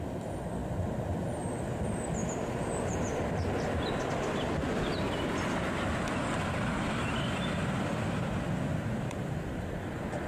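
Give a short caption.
Steady rumble of a historic tram, with small birds chirping high over it throughout.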